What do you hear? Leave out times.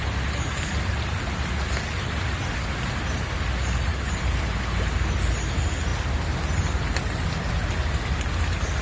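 Muddy, high-running creek rushing past: a steady hiss of flowing water.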